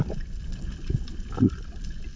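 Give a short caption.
Underwater sound picked up by a diver's camera in its housing: muffled water swishing and gurgling with scattered knocks and bubbles.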